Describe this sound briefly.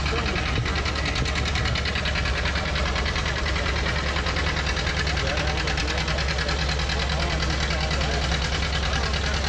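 John Deere 820 tractor's engine running hard through a pull, a steady low firing beat throughout, with voices in the background.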